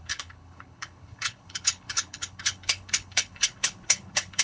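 Quick, even metal clicks as an exhaust header's flange nuts are run onto the cylinder-head studs, left loose for now, speeding up to about four clicks a second in the second half.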